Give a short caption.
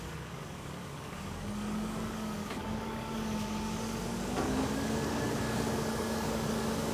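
Mack LEU garbage truck's engine sped up to drive the hydraulics of its Heil automated side-loading arm as the arm lifts, dumps and lowers a cart.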